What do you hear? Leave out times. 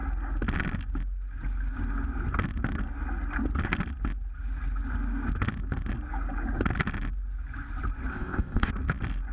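Sweep-oar rowing shell under way: oars knocking in their gates and seats rolling on their slides, repeated with the strokes, over water rushing along the hull that swells and fades. A steady low rumble of wind runs under it all.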